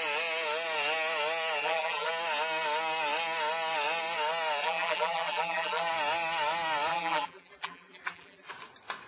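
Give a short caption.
BigDog robot's two-stroke engine and hydraulic pump buzzing, the pitch wavering quickly and regularly as the legs load and unload.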